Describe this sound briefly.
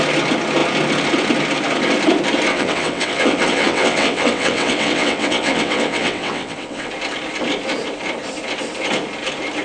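Panel saw machinery.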